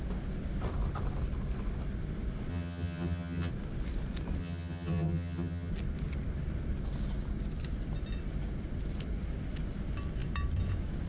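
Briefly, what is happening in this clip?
A few light taps and clinks of a spoon and crackers against a ceramic plate, spread out over a steady low hum.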